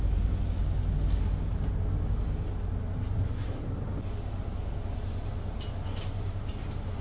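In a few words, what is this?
train carriage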